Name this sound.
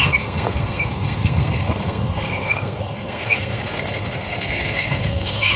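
rooster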